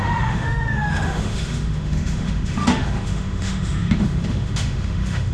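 A rooster crows once, a single drawn-out call of under two seconds, over steady low background noise. Two short knocks follow later, the first the loudest moment.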